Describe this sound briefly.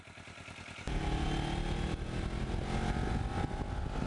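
Kawasaki Ninja 650R parallel-twin engine heard from the bike while riding, pulling with rising revs.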